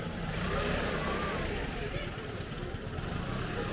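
A motor vehicle passes close by in the street, its engine swelling in the first second and easing off after about three seconds, with people talking nearby.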